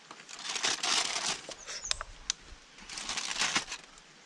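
Aluminium foil crinkling as a cooking packet is pulled open by hand, in two rustling spells with a few sharp clicks between them.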